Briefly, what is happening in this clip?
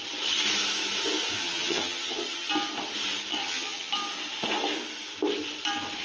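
Onions, green chillies and freshly added chopped tomatoes sizzling in oil in a metal pot while a spoon stirs them, scraping and knocking irregularly against the pot's sides. The knocks are the loudest sounds. This is the tomato-sautéing stage of a biryani masala.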